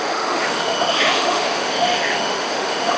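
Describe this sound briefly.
Outdoor ambience of birdsong over a steady high insect hum.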